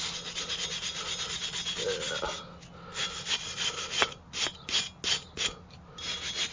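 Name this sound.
brush scrubbing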